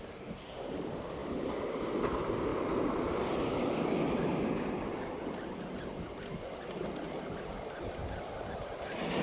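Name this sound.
ocean waves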